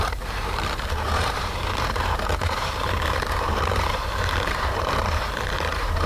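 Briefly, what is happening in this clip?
Fingernails scratching slowly over the textured woven fabric cover of a hard-shell sunglasses case: a continuous run of short scratchy strokes.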